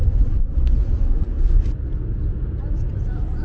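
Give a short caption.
Road and engine noise of a moving car heard from inside the cabin.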